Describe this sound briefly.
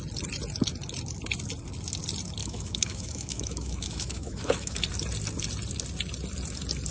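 Full plastic gallon water jugs being picked up and set down in a row: water sloshing inside them and a few light knocks, over a steady low rumble.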